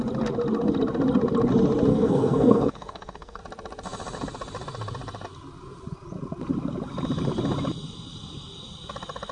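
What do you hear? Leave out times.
Underwater sound heard through a camera housing.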